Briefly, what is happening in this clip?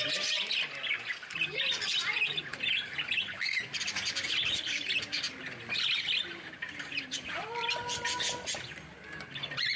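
Parrots squawking and chirping in short, shifting calls, mixed with sharp little clicks.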